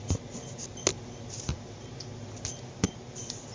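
About five sharp knocks and taps of things handled on a wooden tabletop, spread unevenly, the loudest near the start and about half a second in.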